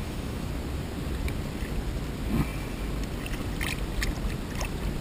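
Small splashes and drips of water as a landing net is swept through shallow water, a quick cluster of them about three and a half seconds in, over a faint steady rumble of wind and water.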